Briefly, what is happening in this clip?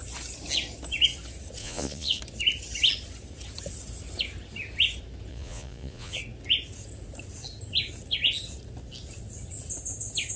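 Small birds chirping.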